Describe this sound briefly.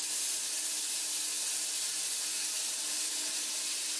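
Hypertherm Powermax 1000 plasma cutter's arc cutting through half-inch steel plate: a loud, steady hiss of the plasma jet, with a steady low hum beneath it.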